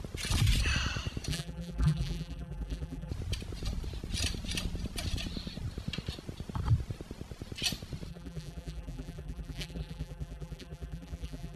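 Scattered light clicks and taps of a screwdriver and metal parts being handled at a dirt bike's brake pedal pivot and brake rod, the sharpest knock about half a second in, over a low steady hum.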